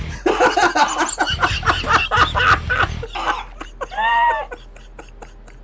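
Two people laughing hard in breathy bursts of snickering and giggling, loudest in the first half and dying down after that.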